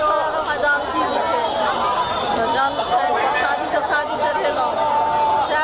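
Speech over the chatter of a crowd: a voice talking amid many overlapping voices, with no break.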